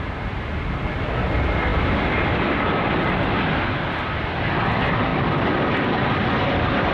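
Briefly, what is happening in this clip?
Boeing 787-8 airliner's jet engines during landing: a loud, deep rumble carrying whining tones that slowly fall in pitch.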